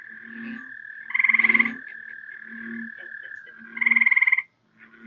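Recorded chorus of Northwoods frogs: a long steady trill of American toad, repeated pulsed trills of gray treefrog, and low repeated calls of green frog and American bullfrog. The trills stop about four and a half seconds in, leaving only the low calls.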